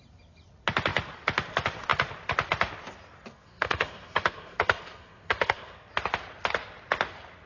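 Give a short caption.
Automatic gunfire in rapid bursts.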